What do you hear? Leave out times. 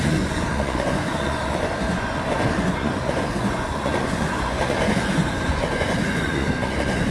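Long freight train of container wagons rolling past close by: a steady heavy rumble with the clickety-clack of wheels over the rail joints, and a steady high-pitched tone running over it.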